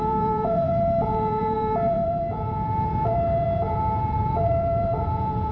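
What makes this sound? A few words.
crossing alarm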